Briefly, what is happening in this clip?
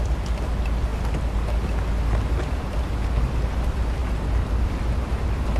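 Steady rain hissing on a street, with a low rumble underneath and the odd drop ticking.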